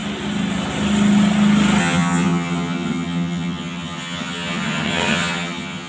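Electric hair clipper buzzing at a steady pitch, swelling louder as it works close in and then switching off about three and a half seconds in.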